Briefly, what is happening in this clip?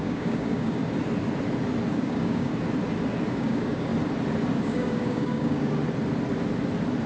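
Steady low rumble and hum of an EN57 electric multiple unit standing at the platform under a station roof.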